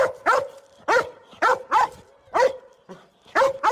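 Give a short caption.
Belgian Malinois barking repeatedly.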